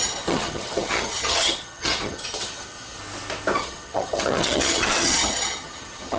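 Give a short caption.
Signal box lever frame being worked: heavy steel levers pulled over with metallic clanks and rattles of the catch handles.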